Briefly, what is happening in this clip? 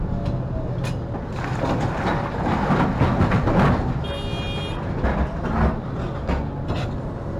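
Hidromek 390 excavator working, its Isuzu six-cylinder diesel engine running under load with a steady hydraulic whine and irregular clanks of the machine and bucket.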